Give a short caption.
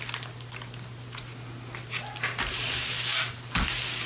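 Plastic release film on a diamond painting canvas crinkling and rustling as hands lift it, smooth it and press it back down onto the glued canvas.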